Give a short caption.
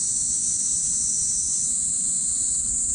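Steady, high-pitched insect chorus that runs without a break, with some voices dropping out or shifting a few times, over a low rumble.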